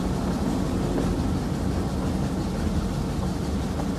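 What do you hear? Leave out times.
California Western Skunk Train running along the track, heard from aboard: a steady rumble of wheels and running gear with a low hum.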